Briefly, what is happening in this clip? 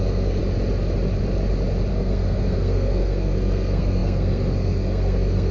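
Cessna 172's piston engine and propeller droning steadily in flight.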